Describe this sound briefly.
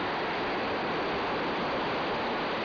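Steady, loud rush of falling water.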